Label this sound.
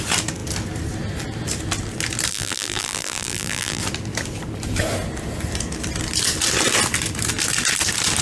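card pack wrapper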